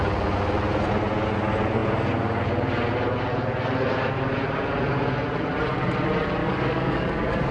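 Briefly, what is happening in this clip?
Helicopter circling overhead, a steady drone made of many evenly spaced tones that waver slightly in pitch.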